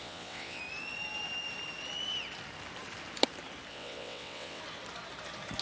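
Ballpark crowd murmur. A high whistle is held for about two seconds early on. About three seconds in there is a single sharp pop as the pitch smacks into the catcher's mitt for a ball.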